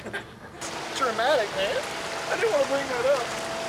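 A person's voice making high, wavering, sung-like sounds, the pitch sliding up and down, over a steady hiss that begins suddenly about a second in.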